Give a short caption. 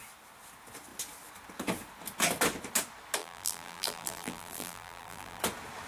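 Plastic retaining clips of a 1995 Dodge Ram pickup's inner door panel popping loose as the panel is pried and pulled off the door, heard as a string of irregular sharp pops and knocks.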